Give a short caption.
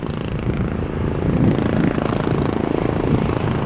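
AgustaWestland AW109SP GrandNew twin-turbine helicopter approaching, its rotor and engine sound growing steadily louder as it nears.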